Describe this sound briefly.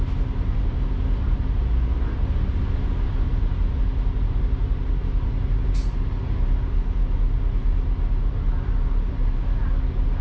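Interior sound of a double-decker bus from the upper deck: a steady engine drone and road rumble as the bus drives.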